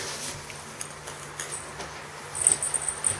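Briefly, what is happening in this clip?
Ferret scrabbling and tussling with a cloth toy on the fabric floor of a play tunnel: soft patter, scratching and rustling. A quick run of sharp, high clicks.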